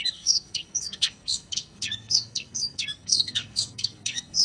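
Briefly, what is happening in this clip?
Long-tailed shrike (cendet) singing.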